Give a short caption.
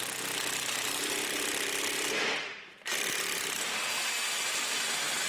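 Harbor Freight cordless impact wrench hammering continuously on the forcing screw of a bearing press, pulling a new front wheel bearing into the steering knuckle.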